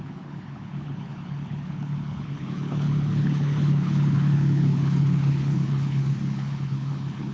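A motor's low steady hum, growing louder about two and a half seconds in and easing off near the end.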